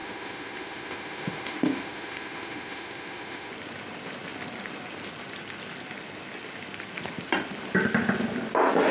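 Egusi soup simmering in a pan on the hob: a faint, steady sizzle. About two seconds in there is one short knock, and a few more near the end, the loudest a sharp knock, as the soup is served with a wooden spoon and the plate is handled.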